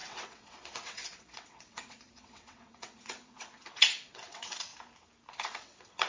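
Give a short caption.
Hands working a Bakugan toy out of its plastic packaging.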